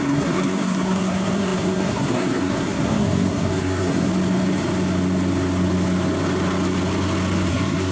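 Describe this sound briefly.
Kubota DC-70 combine harvester's diesel engine running steadily with a low hum while it cuts and threshes rice in a wet paddy.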